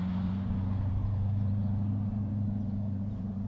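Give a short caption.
An off-road SUV's engine pulling through soft sand.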